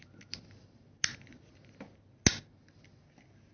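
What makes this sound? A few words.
clicks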